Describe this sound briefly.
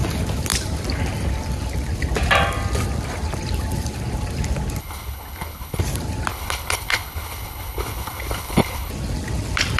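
Creek water trickling steadily, broken by sharp knocks.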